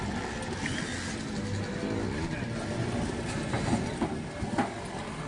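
Child's trials motorcycle engine revving up and down as the bike climbs onto a car roof and rides off it, with a few sharp knocks as the wheels strike the car and ramp.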